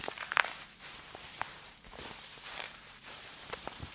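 A black fabric object is rubbed and squeezed right against a microphone, making soft rustling and scratching with scattered crisp clicks. The sharpest click comes about half a second in.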